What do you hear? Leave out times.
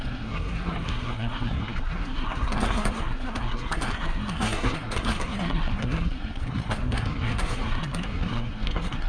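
Wind rushing over the microphone of a mountain bike ride, with the tyres rolling over a dirt trail and the bike clattering over bumps in many short knocks.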